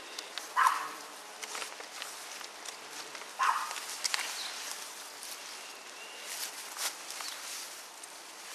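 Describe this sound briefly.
Footsteps and rustling as someone walks through tall grass and garden plants.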